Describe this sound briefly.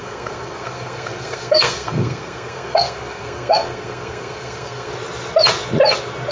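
Brittany spaniel barking in its sleep.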